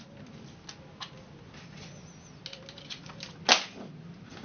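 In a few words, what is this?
drill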